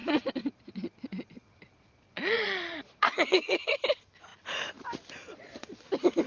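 A young woman's voice making short wordless vocal sounds, with one loud squeal about two seconds in whose pitch rises and then falls.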